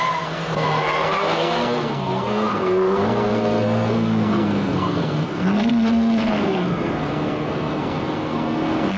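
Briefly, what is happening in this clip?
Car engines revving hard, the pitch climbing and dropping again and again through gear changes, while tyres squeal and skid.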